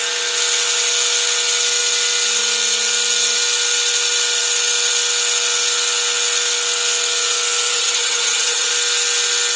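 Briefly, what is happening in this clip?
Overhead drive spinning a rose engine lathe's drilling frame cutter as it bores into the side of a walnut tube: a steady, even motor whine and hiss.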